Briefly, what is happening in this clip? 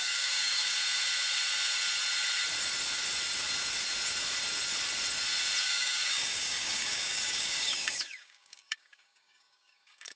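A small handheld power tool running with a steady high whine.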